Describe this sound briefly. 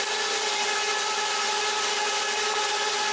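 A steady hum of several fixed tones over a hiss, with a few faint clicks.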